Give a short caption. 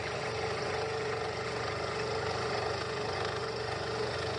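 Electric scroll saw running steadily with a steady hum, its reciprocating blade cutting a wooden board fed by hand.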